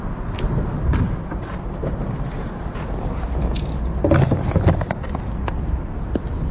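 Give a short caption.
Footsteps scuffing on bare rock and knocks of a bucket and camera being handled, over a steady low rumble.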